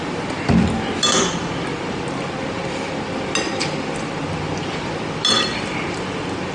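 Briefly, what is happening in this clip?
Metal spoon and fork clinking against glass dishes while eating.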